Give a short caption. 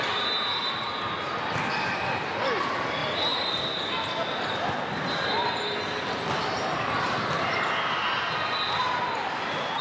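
Volleyball rally in a large gym: a steady din of players' calls and spectators' voices, with sharp hits of hands and forearms on the ball.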